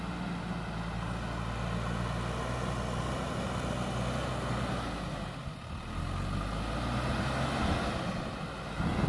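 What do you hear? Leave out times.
JCB backhoe loader's diesel engine running under load as the front bucket pushes and lifts soil. The engine revs up and eases off several times, its pitch rising and falling.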